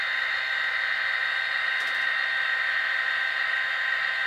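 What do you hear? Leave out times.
HO-scale model diesel locomotive and covered hopper cars running along the layout's track, a steady whirring hum with a high, even tone.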